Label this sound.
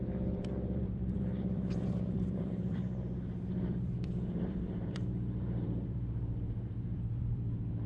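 motor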